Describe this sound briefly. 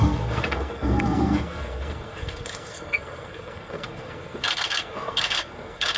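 Male lion roaring.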